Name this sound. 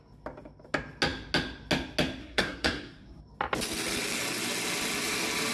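bandsaw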